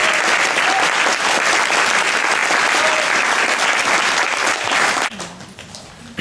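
Audience applauding steadily, the clapping dropping away sharply about five seconds in.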